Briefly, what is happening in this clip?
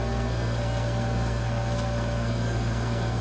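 Bobcat mini excavator's diesel engine running steadily under digging load.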